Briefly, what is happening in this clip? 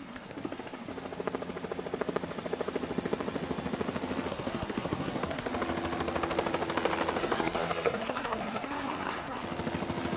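Small DC hobby motor spinning the rotor of a homemade stick-frame model helicopter: a steady electric whir over a hum.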